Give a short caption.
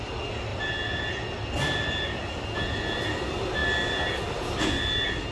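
Metro train door-closing warning.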